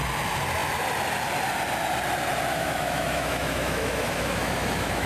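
Subaru WRX on a Dynojet chassis dyno coasting down after a pull: a steady rumble with a whine from the spinning wheels and dyno roller that falls slowly in pitch as they slow, the engine's revving having just ended.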